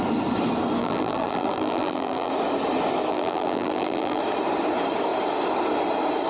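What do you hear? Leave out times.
Express train hauled by an electric locomotive passing on Indian Railways track.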